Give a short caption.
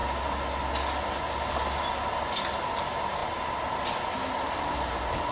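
Steady rushing noise from large woks on gas burners, with a few sharp clinks of a metal ladle and spatula against the woks as chicken heads are stir-fried.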